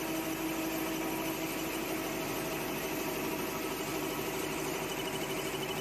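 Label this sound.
folding machine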